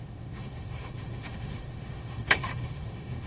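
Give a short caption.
Scattered light clicks and taps of the lamp's flex arm and pole being handled and unscrewed by hand.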